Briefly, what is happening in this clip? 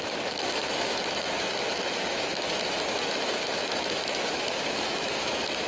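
Buell 1125R sport bike's V-twin engine running at a steady cruising speed, mixed with a constant rush of wind and road noise on the bike-mounted camera's microphone.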